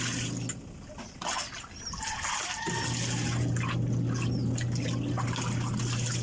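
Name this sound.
rooster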